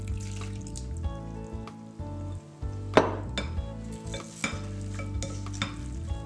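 Two wooden salad spoons tossing a freshly dressed shredded green-mango salad in a glass bowl: wet rustling and stirring, with several sharp clacks of wood against glass, the loudest a little under three seconds in.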